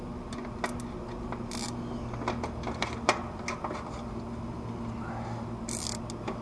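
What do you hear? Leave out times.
Scattered light clicks and rattles of capacitor leads and spade terminals being handled in an air-conditioner condenser's control panel.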